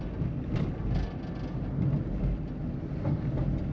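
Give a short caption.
Steady low rumble of road and engine noise inside a moving Nissan Almera's cabin.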